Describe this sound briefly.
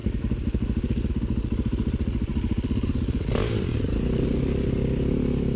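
Dirt bike engine running under way, mostly steady on the open road.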